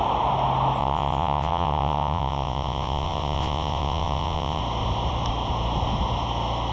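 Volvo truck's diesel engine idling, a steady low hum.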